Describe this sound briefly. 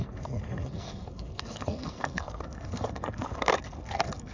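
A bulldog-type dog chewing and crunching a whole raw black-skinned chicken, with irregular wet bites and cracks.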